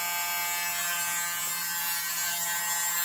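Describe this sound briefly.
Small handheld electric mini blower running steadily: a small motor's high whine, blowing air over wet acrylic paint.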